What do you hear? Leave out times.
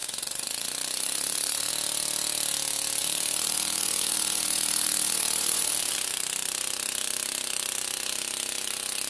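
Miniature two-stroke piston engine running on gas from subliming dry ice.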